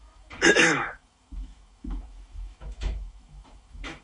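A man clearing his throat once, about half a second in, followed by faint low thuds and ticks.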